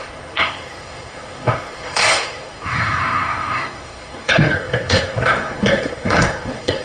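Metal clicks and knocks of a hand-held impact driver being seated in and worked on a brake-disc bolt of a motorcycle wheel hub, with one sharp metallic knock about one and a half seconds in and a run of quick clicks in the second half. The bolt is being loosened without a hammer blow, after being heated.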